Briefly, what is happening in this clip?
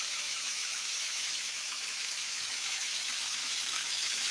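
Whole catfish deep-frying in hot oil in a wok, the oil giving a steady sizzle.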